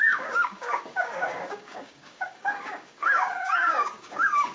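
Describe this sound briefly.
Two-week-old Labrador retriever puppies squeaking and whining, many short high calls that rise and fall in pitch, as they crowd in to nurse. Soft clicks run through the squeaks.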